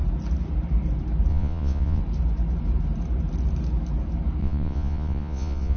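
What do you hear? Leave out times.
Small metal costume-jewelry pieces clinking and rattling as they are handled and sorted by hand.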